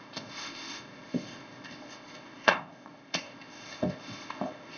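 Hands stretching and rubbing thin dough on a floured countertop, with a steady low hum underneath. Several sharp knocks and clicks cut through, the sharpest about two and a half seconds in, and more come near the end as a wooden rolling pin is picked up and set against the counter.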